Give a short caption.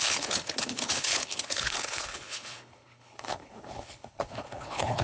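Gloved hands handling and opening a cardboard trading-card hanger box.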